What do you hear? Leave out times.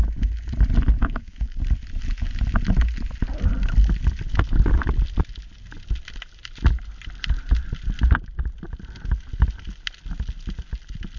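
Underwater noise picked up through a camera housing on a speargun during a freedive: a low rumble of water moving and gurgling against the housing, with many scattered clicks and knocks.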